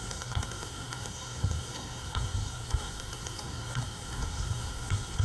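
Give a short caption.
Road bicycle riding on pavement, heard from a handlebar-mounted action camera: low wind and road rumble with scattered sharp clicks and rattles from the bike and camera mount.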